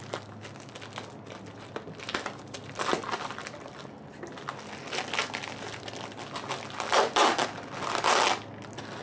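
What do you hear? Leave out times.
Plastic stretch wrap and bubble wrap crinkling and crackling in bursts as it is cut with a razor blade and pulled off new bumper overriders.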